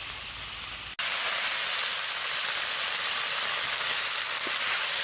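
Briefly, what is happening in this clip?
Chunks of crocodile meat in chili paste sizzling in hot oil in a pan while being stirred with a wooden spatula, with small scraping ticks from the stirring.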